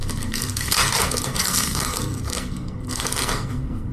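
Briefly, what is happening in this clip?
Upper Deck hockey card pack wrappers being torn open and crinkled, with cards shuffled and handled in irregular rustling bursts.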